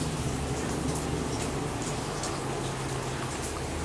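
Steady light rain falling, with faint scattered drips and a low steady hum underneath.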